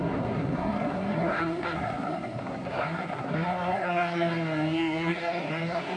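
Motorcycle engines revving up and down, then one held at high revs from about three and a half seconds in as a bike launches off the line.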